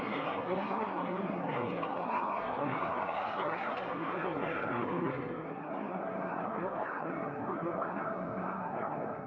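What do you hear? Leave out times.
Loud, continuous jet noise of Aermacchi MB-339 PAN trainers, each powered by a single Rolls-Royce Viper turbojet, flying past low.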